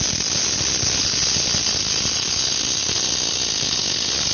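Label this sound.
welding arc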